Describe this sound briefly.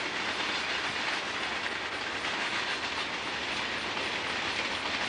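Cars of a long mixed freight train rolling past, a steady, unbroken noise of wheels running on the rails.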